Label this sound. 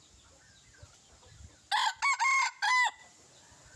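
rooster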